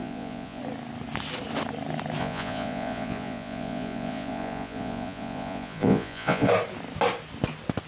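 Domestic cat purring steadily. About five and a half seconds in, several loud sharp knocks and rustles break in.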